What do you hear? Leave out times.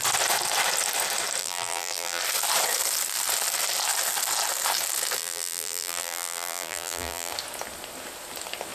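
Birria crunchwrap frying in orange oil in a ceramic nonstick skillet.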